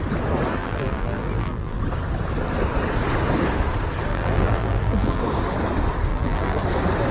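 Small waves washing onto a pebble beach, with wind buffeting the microphone.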